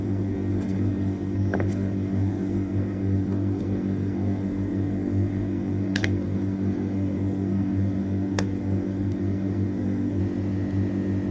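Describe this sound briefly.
A small electric motor whirring steadily, like a fan.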